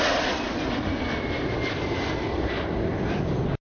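Fighter jet's engine roaring as it passes, loudest at the start and easing off a little. The sound cuts out briefly near the end.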